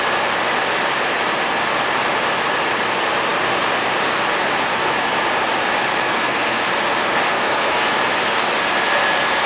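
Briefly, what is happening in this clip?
An agglomerator running: a steady, loud mechanical din with a faint high whine held through it.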